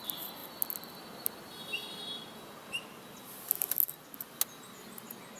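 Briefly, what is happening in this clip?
Street ambience: a steady hum of traffic and town noise, with short bird chirps now and then.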